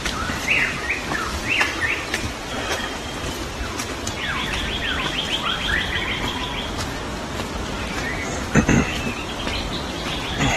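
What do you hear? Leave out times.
Forest birds chirping and calling, with whistled chirps and three short fast trills of rapidly repeated notes spread through.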